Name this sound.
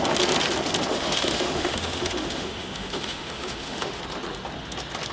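rain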